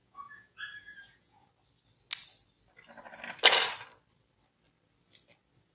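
Amber insulating tape peeled off its roll with short squeaky streaks, a sharp click about two seconds in, then a second-long rasping tear, followed by a couple of small ticks as the tape is handled and pressed down.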